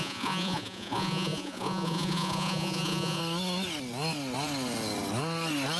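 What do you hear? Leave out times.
The 26cc two-stroke gasoline engine of a Losi 5ive-T RC truck, revving up and down over and over as the throttle is worked while it drives and jumps.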